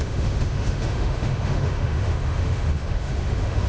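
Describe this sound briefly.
Freight train of container cars rolling past close to the track: a loud, steady rumble of wheels on rail with the clickety-clack of wheels over rail joints.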